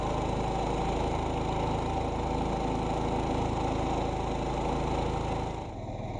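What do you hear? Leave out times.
Small wooden motorboat's engine running steadily and loudly.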